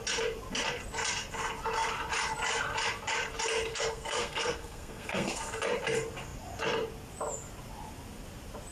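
Wooden connecting arm of a tensegrity table being turned by hand on its screw into the table top, giving a run of short clicks and creaks about two to three a second that stop about seven seconds in.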